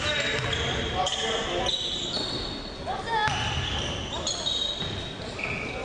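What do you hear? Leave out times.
Basketball game sounds in a large gym hall: a ball bouncing on the hardwood floor and sneakers squeaking, with players' voices in the echoing room.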